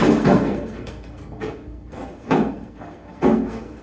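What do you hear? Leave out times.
Short, scattered rubbing, scraping and knocking from hands working a wire through a steel car fender and handling the sheet metal.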